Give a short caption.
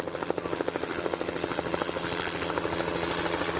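Bell 206 JetRanger helicopter.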